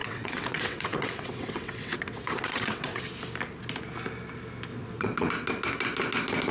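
Rustling and scraping as a plastic measuring cup scoops brown rice flour from a foil-lined bag, then a quick, even run of light clicks from about five seconds in, as the cup is emptied into a ceramic bowl with a spoon in it.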